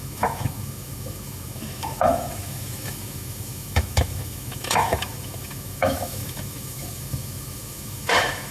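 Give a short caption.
A metal spoon scooping hard ice cream, scraping and knocking against a plastic ice cream tub and a blender cup in irregular clicks and knocks.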